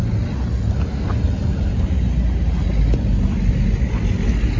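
Low, buffeting rumble of wind on the microphone, steady without any engine tone.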